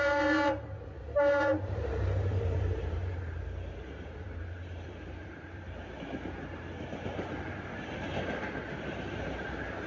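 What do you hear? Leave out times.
Diesel locomotive horn.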